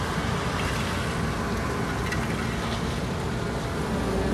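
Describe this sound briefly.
Dynapac tandem road roller's diesel engine running steadily as it compacts fresh asphalt.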